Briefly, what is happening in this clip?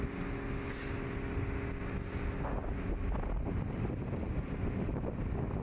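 A motorboat's engine runs with a steady drone under wind buffeting the microphone.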